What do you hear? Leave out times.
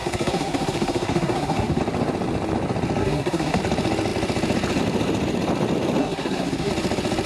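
A small boat's engine running at a steady speed, with a fast, even pulse.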